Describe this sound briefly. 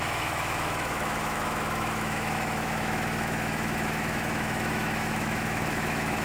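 Puma 3 HP piston air compressor, a twin-cylinder V pump belt-driven by a 2.2 kW three-phase electric motor, running steadily.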